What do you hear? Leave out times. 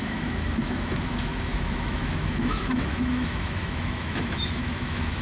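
Epson L3110 inkjet printer powering up and running a nozzle-check print.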